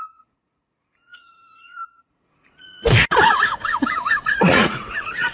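Two short, steady high-pitched tones, then, about two and a half seconds in, two loud thumps and a high, wavering whine from a small dog tugging at a piece of clothing, running on continuously.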